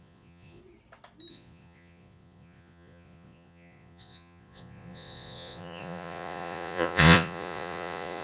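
Induction cooktop touch panel giving short high beeps as it is switched on and set. About halfway through, the cooktop's hum starts, rising in pitch and then holding steady. A loud knock comes just before the end.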